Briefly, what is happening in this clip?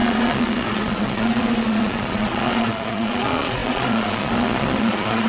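Mini Miglia race car's tuned A-series engine running hard at high revs, heard from inside the cockpit, its note dipping briefly several times before picking up again, over wind and road noise.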